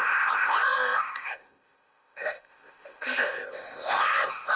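Men laughing with breathy gasps and a high squealing laugh in the first second and a half. After a pause of under a second, more laughter comes from about three seconds in.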